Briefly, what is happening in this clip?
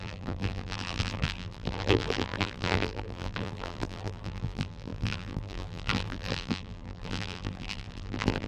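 Items being rummaged through in a dumpster: cardboard boxes and loose objects shifted and knocked about, giving irregular knocks, clatters and cardboard rustling, over a steady low hum.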